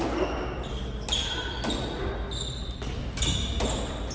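Squash doubles rally: the ball is struck by rackets and smacks off the court walls, making a run of sharp hits about every half second. Short high squeaks of court shoes on the hardwood floor follow several of the hits.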